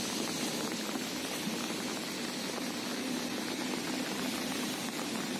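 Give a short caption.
Steady rain falling, an even hiss without a break.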